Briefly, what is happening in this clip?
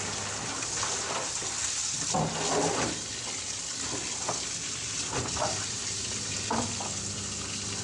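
Water running steadily from a wall tap.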